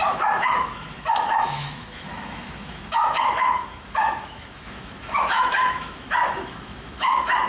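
Dog barking in short runs of two or three barks, a run every second or so.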